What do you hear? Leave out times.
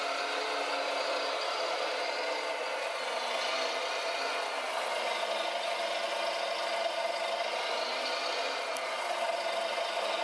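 Scale RC Volvo L250G wheel loader lifting a model truck chassis, its small electric motors whirring steadily with a steady engine-like hum.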